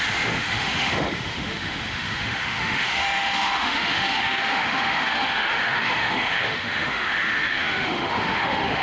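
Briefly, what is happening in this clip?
Eurocopter EC135 P2 air-ambulance helicopter lifting off and flying away, its rotor and twin turbines running loud and steady.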